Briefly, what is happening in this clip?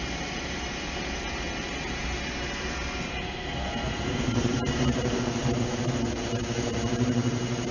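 Ultrasonic cleaning tank running with its liquid-circulation pump: a steady machine hum.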